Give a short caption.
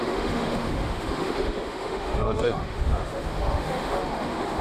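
Steady rush of wind on the microphone over the low rumble of a Bell UH-1 'Huey'-type firefighting helicopter flying by.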